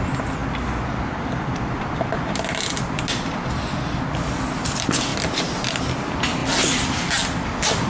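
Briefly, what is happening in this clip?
A ratcheting driver backing out the T15 Torx screws that hold a C5 Corvette taillight.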